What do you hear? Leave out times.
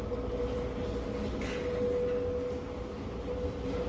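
Interior of an automated airport people-mover tram car in motion.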